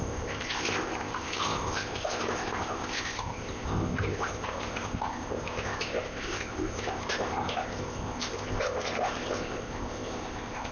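Water splashing and trickling around a kayak as it is paddled, with many small splashes and drips at irregular intervals over a steady low background noise.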